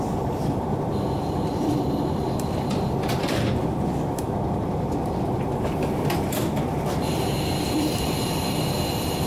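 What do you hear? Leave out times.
KiHa 40 diesel railcar running, heard from inside the car: a steady low rumble of engine and wheels on rail, with a few sharp knocks along the way.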